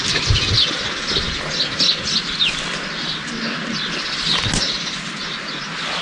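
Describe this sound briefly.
Small birds chirping in many quick, short, falling calls.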